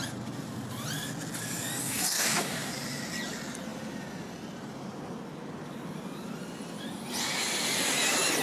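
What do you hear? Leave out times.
Electric RC truggy's brushless motor (Castle Creations CM2200) whining in repeated short bursts of hard throttle, rising and falling in pitch, with tyres scrabbling on tarmac; about six bursts separated by quieter spells.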